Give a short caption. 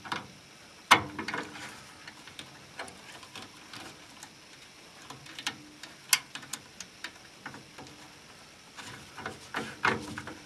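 Scattered clicks and taps of a screwdriver and wires against a furnace control board's terminals and the sheet-metal cabinet, from wiring up the new board.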